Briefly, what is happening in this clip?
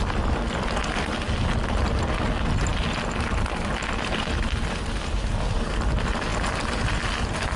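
Bicycle riding over a leaf-strewn dirt and gravel track: the tyres crunch and crackle over the surface with many small clicks and rattles, over a steady low rumble.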